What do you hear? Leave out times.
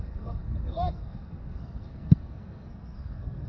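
A football kicked on artificial turf.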